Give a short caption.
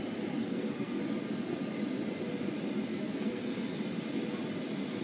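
Steady cabin noise of a jet airliner descending on landing approach: engine hum and rushing air heard from inside the cabin.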